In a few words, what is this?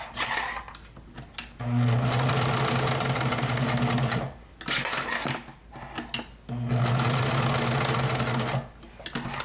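sewing machine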